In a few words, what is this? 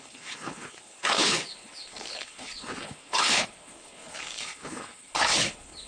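shovel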